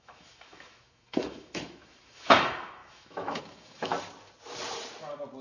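Hollow knocks and clunks of large 4-inch PVC pipe being handled and set down on a workbench, the loudest about two and a half seconds in, followed by a rustling near the end.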